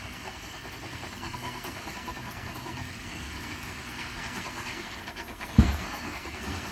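Great Pyrenees panting with its tongue out, cooling down after a walk on a hot morning, over a low steady background rumble. A single low thump comes about five and a half seconds in.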